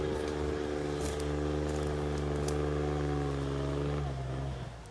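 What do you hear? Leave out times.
Alstor 821 miniforwarder's engine running steadily as the machine drives over brash, with scattered cracks of branches and twigs.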